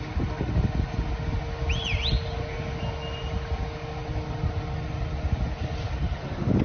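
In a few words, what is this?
fire truck engine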